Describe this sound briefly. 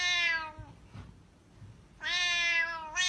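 Domestic cat meowing.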